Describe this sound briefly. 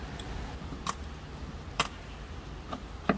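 Tools clinking and knocking against metal tractor parts: about eight sharp, irregular strikes over a low steady hum.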